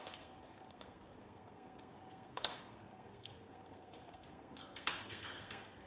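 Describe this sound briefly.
Moluccan cockatoo crunching and cracking a pine cone with its beak: scattered sharp snaps and crackles.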